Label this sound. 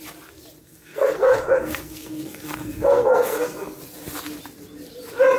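dog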